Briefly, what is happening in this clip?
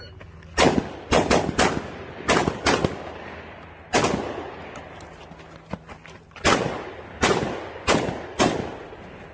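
Rapid gunfire from a shooter engaging targets.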